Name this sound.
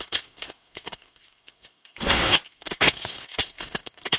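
cordless drill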